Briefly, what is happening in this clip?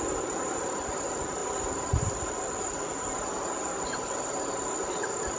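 Steady, high chorus of insects, cricket-like trilling, with a few soft low thumps scattered through it.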